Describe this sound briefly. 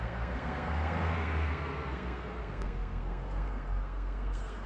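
A motor vehicle passing close by on the street.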